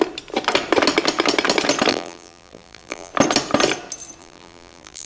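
Internal parts of a TH350 automatic transmission turned by hand inside the case, giving a rapid metallic clicking rattle in two spells, the second shorter. Whether it is supposed to sound like that is uncertain.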